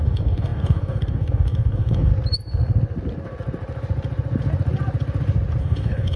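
A small motorcycle engine running steadily at low speed, a dense low rumble, with a sharp click a little under two and a half seconds in.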